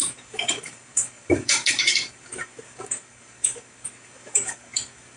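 Close-up eating sounds: scattered small clicks and mouth noises from chewing crispy fried pork, with a short denser crunchy burst about one and a half seconds in.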